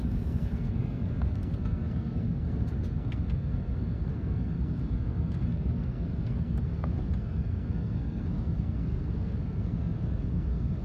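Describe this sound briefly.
Airbus A380 cabin noise in the climb just after takeoff: the steady low rumble of the engines and rushing air, heard from inside the cabin by a window seat.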